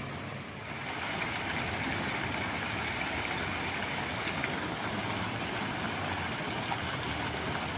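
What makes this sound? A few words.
fountain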